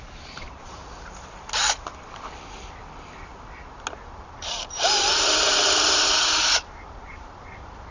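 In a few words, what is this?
drill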